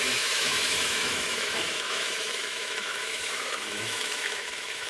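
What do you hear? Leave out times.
Water poured into a hot metal pot of oil and cumin seeds for jeera rice, sizzling and hissing hard.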